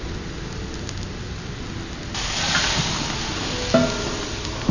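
Pork ribs blanching in a large iron wok of boiling water: a steady bubbling boil, then from about two seconds in a louder hissing boil as a metal spatula stirs the ribs, knocking twice against the wok near the end.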